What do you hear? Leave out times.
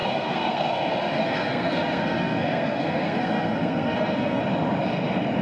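Twin-engine US Air Force C-20 (Gulfstream) jet taking off: a continuous jet roar with high whining tones that fade as it goes.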